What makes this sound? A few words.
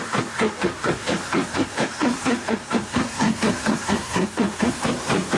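steam locomotive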